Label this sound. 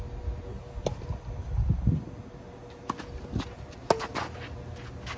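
tennis ball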